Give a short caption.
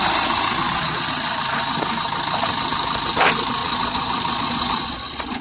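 Maruti Suzuki Swift hatchback moving slowly over a dirt ground: a steady mix of engine and tyre noise.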